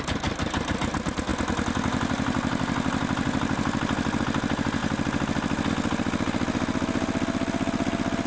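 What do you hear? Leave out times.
Tractor engine sound.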